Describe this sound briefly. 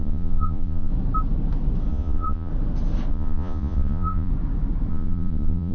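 Cabin noise of a 2022 Kia K8 sedan with a 2.5-litre four-cylinder petrol engine, driving in town: a steady low rumble from engine and road. About a dozen short, high beeps sound at uneven intervals, with a few faint clicks.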